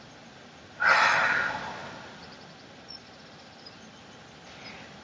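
A woman's long audible sigh, a soft breathy exhale that starts about half a second in and fades out over about a second, in an otherwise quiet room.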